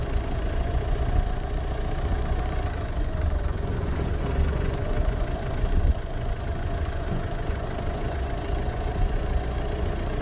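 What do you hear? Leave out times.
A car driving slowly along a dirt road: a steady low rumble of engine and tyres.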